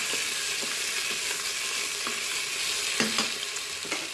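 Cubed potatoes sizzling in olive oil in a Cookeo multicooker's bowl on its browning setting, while a utensil stirs them, with scattered scrapes and knocks against the bowl, the loudest about three seconds in.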